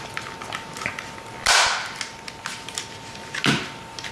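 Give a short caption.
Sharp plastic and metal clicks and snaps of a Fujifilm E550 compact camera's case and back panel being pressed together by hand as the parts seat. The clicks are scattered.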